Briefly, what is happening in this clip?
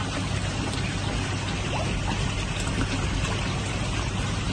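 Steady trickling and splashing of running water into a koi pond.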